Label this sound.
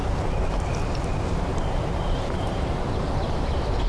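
wind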